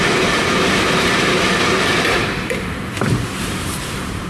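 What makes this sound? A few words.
radial drill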